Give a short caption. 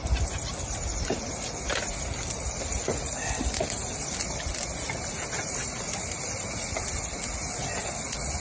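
Small wood fire crackling, with scattered sharp pops at irregular intervals, alongside the light scrape and tap of a knife cutting potatoes on a wooden board.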